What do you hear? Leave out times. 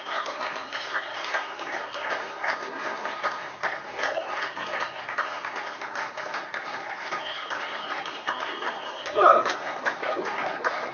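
Audience applauding, with cheering voices and several high, brief whistles or cries through the applause.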